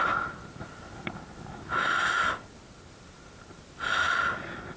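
A man breathing hard, winded from fighting a fish: a short falling vocal sound at the start, then two heavy exhales about two seconds apart.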